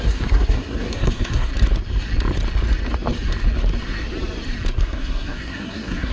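YT Tues downhill mountain bike rolling fast down a loamy dirt trail: steady tyre rumble on the dirt with small rattles and clicks from the bike, and wind buffeting the action camera's microphone.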